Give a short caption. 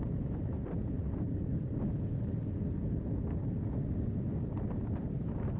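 Heavy wind buffeting on the microphone over the low, steady rumble of a moving motorcycle.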